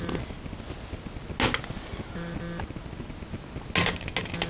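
Two sharp clacks about two seconds apart, with a few light ticks after, as toy game pieces are handled. A loud, steady buzzing tone starts right at the end.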